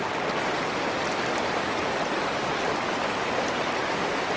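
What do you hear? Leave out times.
Shallow river rapids rushing over rocks, close up at water level: a steady, loud rush of water.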